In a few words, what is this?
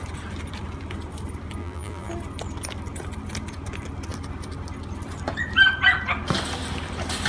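dog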